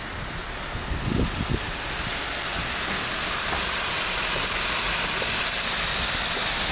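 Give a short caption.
Wind on the microphone mixed with traffic noise from a car driving over the wooden plank deck of a steel bridge.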